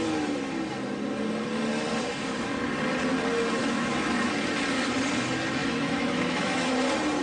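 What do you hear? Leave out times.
Several supermoto racing motorcycles revving hard and overlapping, engine pitch rising and falling as the riders accelerate, jump and shift gears.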